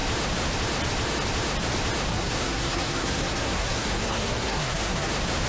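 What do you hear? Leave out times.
Steady pink noise: an even, unchanging hiss spread across all pitches.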